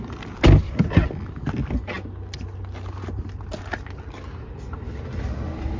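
A loud thump about a second in, then lighter knocks and rustling as someone climbs into the rear seat of a Tesla Model Y. A low steady hum grows near the end.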